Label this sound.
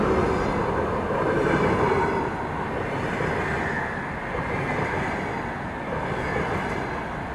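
passenger train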